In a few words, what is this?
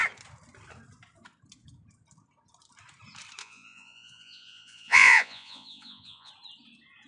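crow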